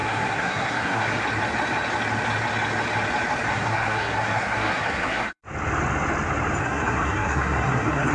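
Heavy diesel engine of a CAT 745 articulated dump truck running steadily. After a cut about five seconds in, a heavy diesel engine keeps running, rising slightly in pitch partway through as the crane lifts a concrete pile off the truck.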